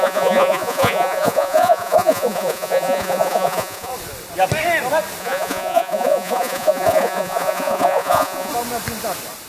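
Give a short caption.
Men's voices from players and spectators calling and talking across an outdoor football pitch, indistinct.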